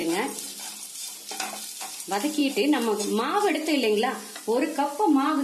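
A wooden spatula stirring and scraping grated coconut and dal in hot oil in a nonstick pan, the mixture sizzling, with wavering squealing tones that rise and fall as the spatula rubs the pan. It goes quieter for a moment about a half to two seconds in.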